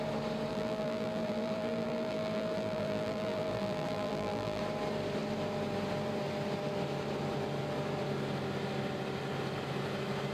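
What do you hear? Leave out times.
New Holland FR9060 self-propelled forage harvester chopping corn under load and blowing silage into a truck running alongside: a steady machinery and engine drone with a dense hiss.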